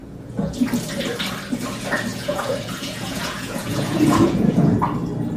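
Kitchen sink tap running as hands are washed under it, heard faintly from across the room. The water comes on about half a second in and stops near the end.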